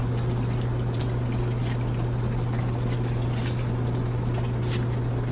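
Boxer dog chewing and slurping a watermelon slice: irregular wet smacking and crunching clicks. A steady low hum runs underneath.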